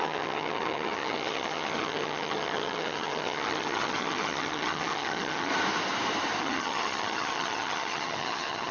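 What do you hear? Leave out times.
Diesel multiple unit running through the station.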